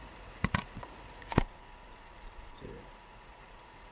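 A few sharp clicks and knocks from objects being handled, the loudest about one and a half seconds in, with fainter high ticks after.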